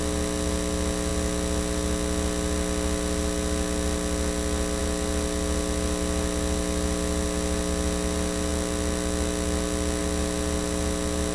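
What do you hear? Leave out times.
Steady electrical mains hum with many overtones, faint and unchanging, with no other sound.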